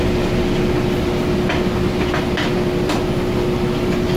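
Screwdriver working the set screws on a plastic Kreg Accu-Cut saw sled's base plate clamps: four sharp, light clicks about halfway through, over a steady background hum.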